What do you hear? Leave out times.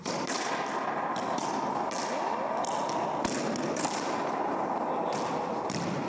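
Racquetball rally in an enclosed court.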